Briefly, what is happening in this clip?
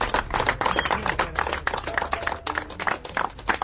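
A small crowd clapping: many hands applauding at once in a dense, irregular patter.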